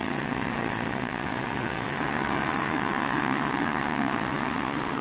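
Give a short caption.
Road traffic at a signalled crossing.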